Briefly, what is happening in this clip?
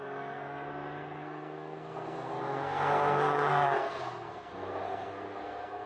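Porsche 996 Carrera 4S's 3.6-litre flat-six pulling hard through the gears: the engine note climbs, drops back at each upshift and climbs again.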